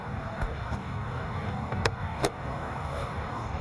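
Steady low outdoor rumble, like distant road traffic, with three sharp clicks: one about half a second in and two close together about two seconds in.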